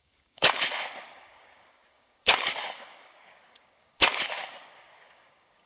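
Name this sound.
pistol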